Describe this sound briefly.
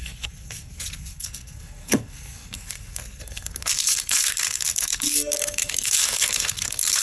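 A Magic.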